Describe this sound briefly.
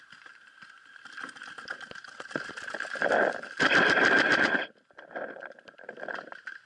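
Paintball markers firing in rapid bursts of shots, with scattered single shots in between.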